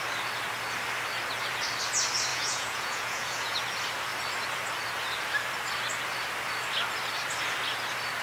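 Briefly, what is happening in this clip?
Park ambience: a steady even hiss of outdoor air and distant background.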